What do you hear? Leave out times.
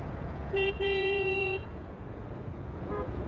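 Steady wind, road and engine noise of a motorcycle on the move.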